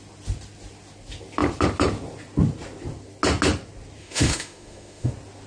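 A spoon knocking and scraping against a metal pot as cooked sweet rice is stirred: about eight sharp strokes at uneven spacing, the loudest ones near the middle.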